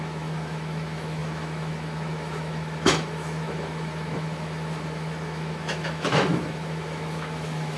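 Steady low hum of aquarium equipment, with one sharp knock about three seconds in and a short cluster of knocks around six seconds in.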